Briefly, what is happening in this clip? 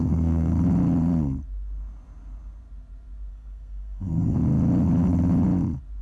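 A sleeping person snoring loudly.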